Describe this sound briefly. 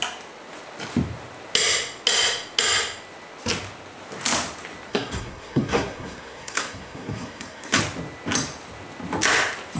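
Hammer blows and metal-on-metal clanks from tearing out kitchen cabinets and flooring.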